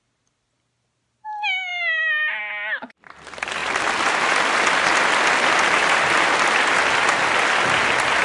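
Loud crowd applause that starts a little over three seconds in and keeps going, after a short high cry that glides in pitch.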